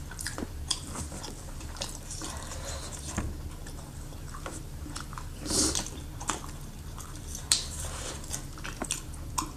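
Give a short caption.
Person eating, chewing and biting into food.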